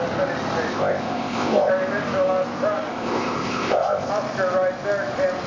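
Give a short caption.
Pack of Thunder Car stock-class race cars running at speed around a paved oval, a steady engine drone of several cars together.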